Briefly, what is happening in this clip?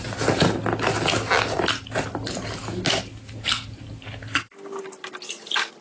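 Close-mic chewing and mouth sounds, with scattered clicks from a plastic food container being handled.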